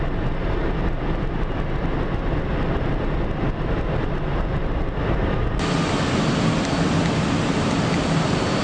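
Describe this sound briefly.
Steady rushing and rumbling cockpit noise of an Airbus A380 on final approach: airflow past the flight deck and engine noise.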